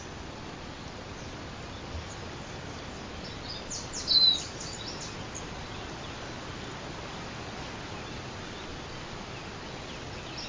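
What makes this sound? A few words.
bird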